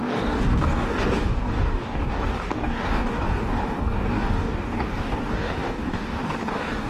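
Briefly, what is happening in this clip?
Specialized Turbo Levo e-mountain bike rolling fast down a rough dirt trail: steady wind buffeting on the helmet-mounted camera's microphone, mixed with constant tyre noise and irregular rattles and knocks from the bike over the ground.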